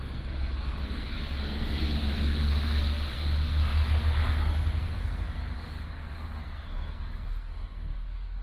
乳山遊客中心, Kinmen County - Mother and child
In the next port, Mother and child